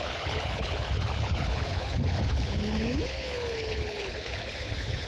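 Small pond fountain splashing steadily into the water, with a low wind rumble on the microphone. About three seconds in, a short call rises and then slowly falls in pitch.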